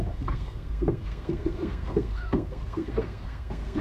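Small waves lapping and slapping irregularly against the hull of a hand-rowed boat over a steady low rumble, with a brief squeak about two and a half seconds in.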